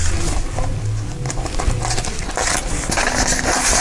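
Paper bills rustling and crinkling as a stack of cash is slid into a clear plastic zipper pocket of a budget binder, with light taps and clicks from the handling.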